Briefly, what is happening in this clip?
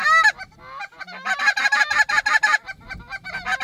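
A flock of Canada geese honking in flight.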